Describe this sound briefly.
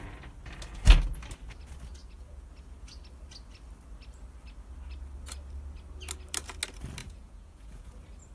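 Light clicks and taps of a great tit landing and moving about on a plastic-bottle bird trap.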